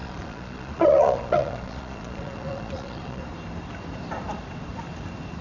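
Chickens calling: one loud squawk a little over half a second in, a shorter call right after it, and a faint call later.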